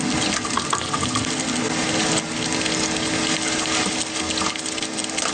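Close-miked eating sounds of chicken biryani and chicken, sped up: a fast, dense run of wet chewing, smacking and squelching clicks, with a steady low hum underneath.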